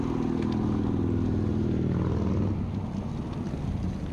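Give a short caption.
Motor traffic passing on the road beside a moving bicycle.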